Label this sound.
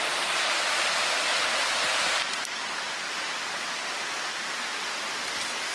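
stream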